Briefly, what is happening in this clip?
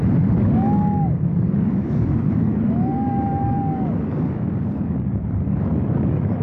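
Wind rumbling heavily on the microphone while travelling, with two whistle-like notes.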